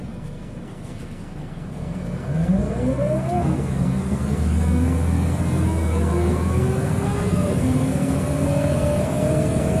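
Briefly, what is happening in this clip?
Scania L94UB bus heard from inside the saloon.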